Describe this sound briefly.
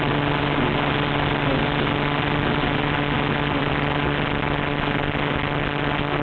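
Steady electrical mains hum over a constant hiss, with no distinct events: noise in the audio feed.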